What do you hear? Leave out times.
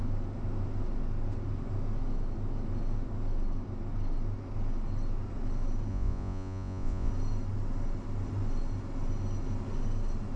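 A vehicle's engine running steadily while driving on the road.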